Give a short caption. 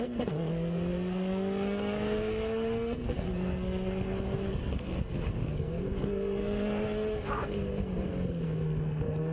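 Subaru WRX's turbocharged flat-four engine driven hard around a race track: its note climbs repeatedly under acceleration and drops sharply at each gear change or lift for a corner. Heavy wind and road noise on the externally mounted camera run underneath.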